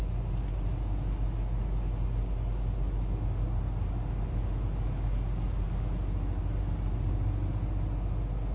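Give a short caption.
Steady low rumble of engine and tyre noise heard from inside the cabin of a car driving along a motorway.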